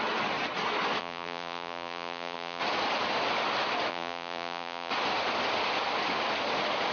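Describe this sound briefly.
Steady hiss of heavy rain on a street.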